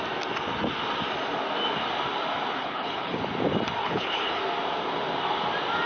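Distant helicopters flying over: a steady noisy drone of rotors and engines, with a few louder low bumps about a second in and again around four seconds in.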